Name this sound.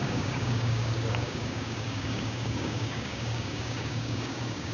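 simmering food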